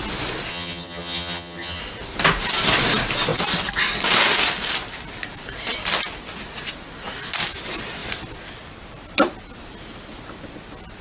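Handling noises from working screws into the plastic back of a flat-screen TV with a Phillips screwdriver: irregular rustling and scraping, loudest about halfway through, with a few sharp clicks and small metallic clinks.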